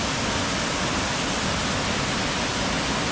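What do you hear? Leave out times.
Waterfall with a heavy flow pouring about 20 metres into a rock pool, heard close to the plunge: a steady, loud rushing roar of falling water.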